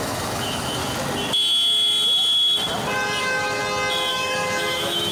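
Road vehicle horns honking in street traffic: a steady high beep about one and a half seconds in, then a long, held honk from about two and a half seconds in, over traffic noise.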